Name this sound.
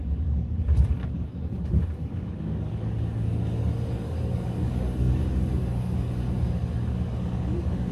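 vehicle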